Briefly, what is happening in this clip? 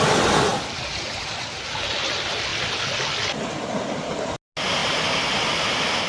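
Rushing water of a rocky mountain stream and small waterfalls, a steady hiss and splash.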